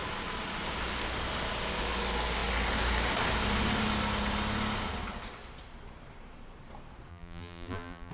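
Ford Escape SUV rolling slowly and pulling to a stop, a low engine and tyre rumble that drops away about five seconds in. Near the end, two sharp clicks as a car door is unlatched and opened.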